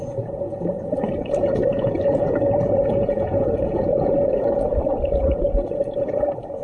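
Muffled underwater rushing of water picked up through a submerged camera, with scattered faint crackling clicks; it grows louder about a second in and eases off near the end.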